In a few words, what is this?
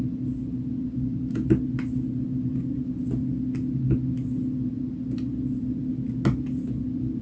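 drill pen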